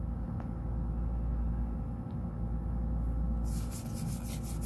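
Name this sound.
playing cards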